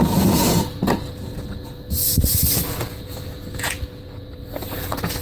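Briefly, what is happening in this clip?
Handling noise from a man working on a motorcycle wheel rim and its vinyl stripe.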